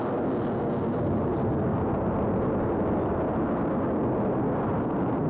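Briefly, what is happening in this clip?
F-22 Raptor's twin F119 turbofans running in afterburner as the jet manoeuvres overhead: a loud, steady jet roar with a slowly sweeping, phasing quality.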